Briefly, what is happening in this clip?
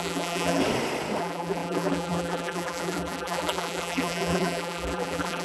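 Small sea waves washing against a rocky shore.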